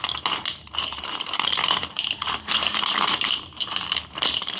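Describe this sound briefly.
Slate pencils being stirred by hand in a metal plate, clicking and clattering against each other and the plate.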